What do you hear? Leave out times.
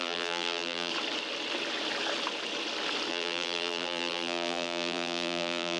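Flying fish deep-frying in a wok of hot oil: a steady sizzle and crackle of bubbling oil.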